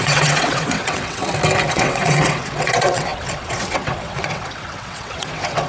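Aluminium sluice box being handled and tipped over a plastic bucket, with water running off its end and rattling and scraping from the metal. A single sharp knock about three seconds in is the loudest sound.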